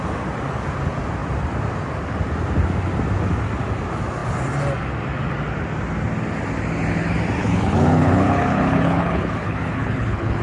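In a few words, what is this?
traffic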